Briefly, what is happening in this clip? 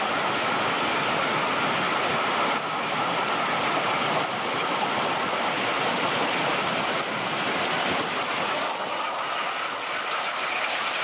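Hypertherm Powermax 1250 plasma cutter at 80 amps.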